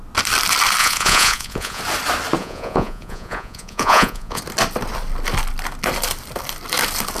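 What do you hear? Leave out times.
Trading-card pack's foil wrapper torn open and crinkled.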